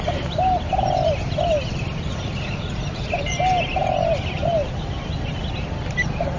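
A dove cooing: three repeats of the same short phrase of about four soft notes, roughly three seconds apart, with faint chirps of small birds higher up.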